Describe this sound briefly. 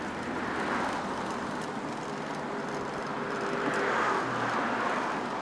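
Car engine and road noise.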